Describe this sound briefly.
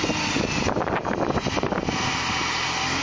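Flatbed truck's diesel engine running while it drives the hydraulic tilt bed, raising the bed so its load of wrapped lumber slides off the back. The engine's pitch rises and falls a few times early on.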